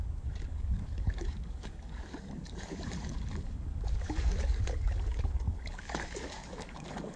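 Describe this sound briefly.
Water splashing and sloshing in the shallows at the river's edge, over a steady low rumble of wind on the microphone, with scattered small clicks and knocks.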